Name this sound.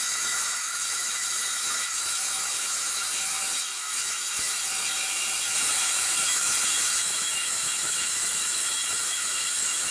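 circular saw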